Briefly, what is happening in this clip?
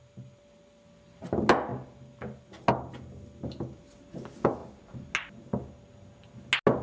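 Pool balls clacking on a pool table: a string of about ten sharp knocks at uneven spacing.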